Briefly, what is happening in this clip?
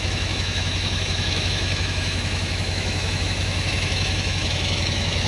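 Vehicle engine idling steadily.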